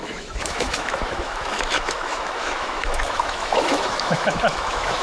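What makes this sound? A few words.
stream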